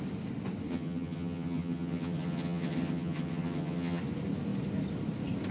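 Steady low rumble of an Airbus A380 heard from inside the cabin on the runway at take-off, with faint knocks and rattles now and then.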